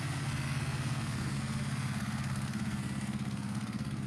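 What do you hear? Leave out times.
Farmall 300 Utility tractor's four-cylinder gasoline engine running steadily at idle.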